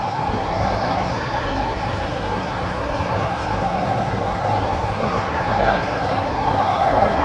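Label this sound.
turboprop aircraft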